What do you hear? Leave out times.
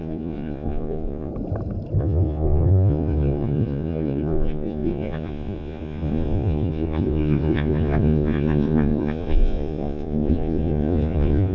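Scuba regulator breathing heard underwater.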